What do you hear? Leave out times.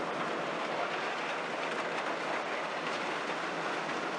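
Liebherr R960 demolition excavator working concrete and rebar: its diesel engine under load and the tool crunching and scraping make a dense, continuous din. Faint high metallic squeals come through a few times.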